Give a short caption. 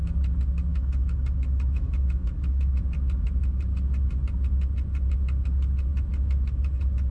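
Locomotive cab noise.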